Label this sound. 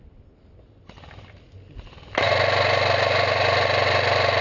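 airsoft gun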